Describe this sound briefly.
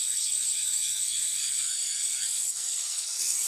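Electric angle grinder with an abrasive sanding disc grinding a steel knife blade, a steady high whine over the rasp of the disc on metal.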